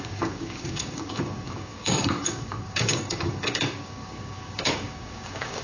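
Scattered metal clicks and knocks of parts and tools handled on a stainless steel workbench and bench vise, the loudest knock about two seconds in and a quick run of clicks around three to four seconds.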